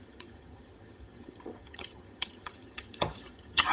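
A man taking a sip of a drink: a few faint mouth and swallowing clicks, then a breathy exhale near the end.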